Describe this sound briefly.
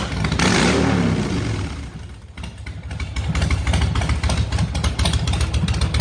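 Harley-Davidson Dyna Low Rider's Twin Cam 103 V-twin being started.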